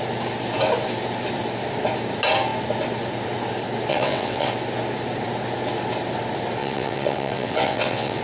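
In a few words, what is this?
spoon and pot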